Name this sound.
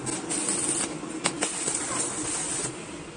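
arc welder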